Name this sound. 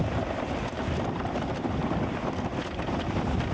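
roller coaster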